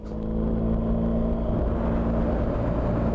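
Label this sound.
motorcycle engine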